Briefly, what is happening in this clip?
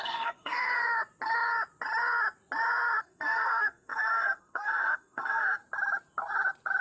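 White-breasted waterhen (ruak-ruak) calling.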